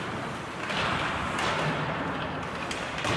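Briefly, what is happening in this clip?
Ice-hockey play sounds in an echoing rink: sharp knocks and thuds of stick, puck and boards.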